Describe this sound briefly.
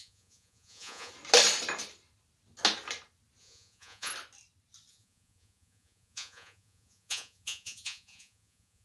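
Small metal lamp parts and tools clinking and rattling as they are handled on a workbench.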